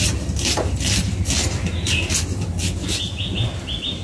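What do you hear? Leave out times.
Short, dry scraping and rustling strokes of a knife peeling papery skins off small red onions, coming in a loose series. Birds chirp faintly.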